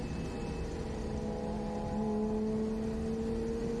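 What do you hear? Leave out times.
Mazda RX-8's twin-rotor rotary engine heard from inside the cabin under brisk driving, its pitch climbing in long pulls and dropping at gear changes several times, over steady tyre and road noise.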